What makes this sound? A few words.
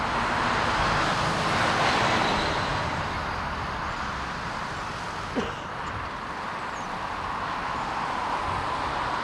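jet engine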